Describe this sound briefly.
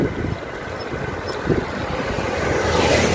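Wind buffeting the microphone, with road noise, while riding a bicycle on the road.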